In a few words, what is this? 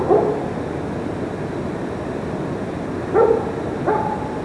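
animal call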